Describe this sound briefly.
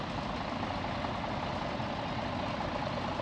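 Engine of a vintage commercial vehicle running steadily nearby.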